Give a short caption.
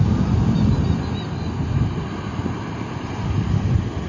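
Ocean surf breaking and foam washing up the sand, a steady rushing wash.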